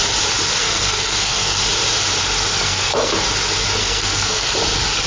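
Strips of bottle-gourd peel and raw potato sizzling in hot oil in a kadai: a steady frying hiss.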